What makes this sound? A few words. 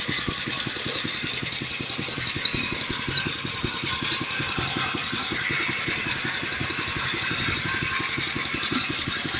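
small engine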